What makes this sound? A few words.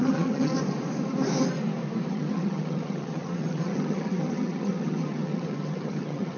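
honey bees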